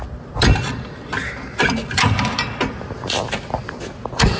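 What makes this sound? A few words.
pry bar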